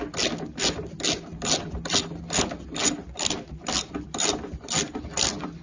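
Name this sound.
ratchet wrench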